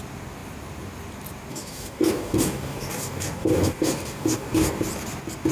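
Marker pen writing on a whiteboard: after a quiet start, a run of short strokes begins about one and a half seconds in, about eight or nine in quick succession.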